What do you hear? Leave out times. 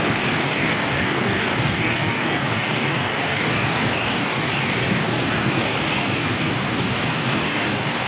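Muddy floodwater of a swollen river rushing steadily as it pours over and around the broken concrete remains of a bridge.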